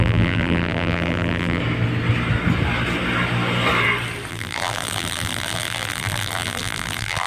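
A steady engine drone for the first half, then, from a sudden change, fiddler crabs sautéing in oil in a wok: an even high sizzle, with a few scrapes of a metal spatula stirring them near the end.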